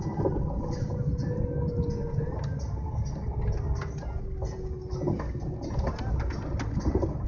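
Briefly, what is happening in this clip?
Vehicle driving slowly, heard from inside the cabin: a steady low rumble of engine and tyres, with scattered clicks and knocks.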